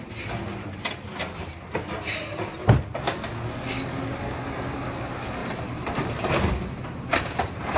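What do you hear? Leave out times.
Automated side-loader garbage truck's diesel engine idling.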